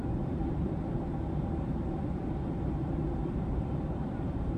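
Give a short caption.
Steady airliner cabin drone at cruise: engine and airflow rumble with a low hum.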